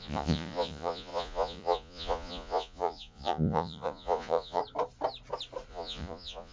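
Newly hatched chicks peeping in a steady run of short, high, falling chirps, several a second, with a hen's short, lower clucks among them.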